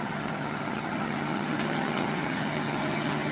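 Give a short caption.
The diesel power unit of a Dingli DR-220 crawler rotary drilling rig runs with a steady low hum as the rig travels on its steel tracks. Scattered light clicks sound over the hum.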